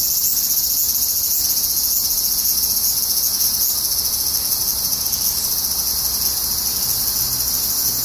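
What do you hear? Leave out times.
Cicadas singing in a continuous high-pitched chorus.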